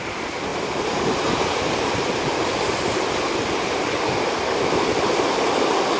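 Rushing of a swollen, muddy river in flood: a steady wash of fast-moving water that grows louder about a second in.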